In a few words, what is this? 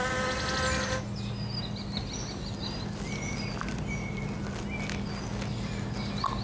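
wasp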